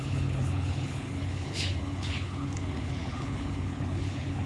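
Steady low hum throughout, with two light metallic clicks about two seconds in from hand work on the bolts of a clutch motor's clutch plate.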